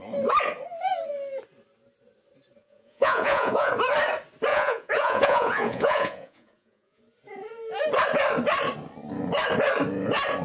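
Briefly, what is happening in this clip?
Dog howling like a wolf, long wavering howls mixed with yips and barks, in several bouts broken by short pauses.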